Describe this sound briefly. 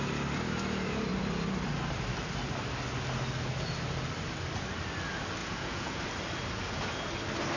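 Heavy rain pouring down on a paved street and parked cars, with traffic driving on the wet road.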